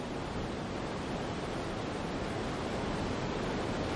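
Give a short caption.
Rushing floodwater and heavy rain: a steady, dense water noise that slowly grows louder.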